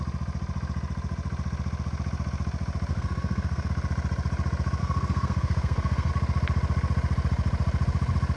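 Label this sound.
scooter engine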